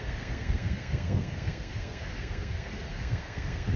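Outdoor wind buffeting the microphone: an uneven, fluttering low rumble over a faint steady hiss.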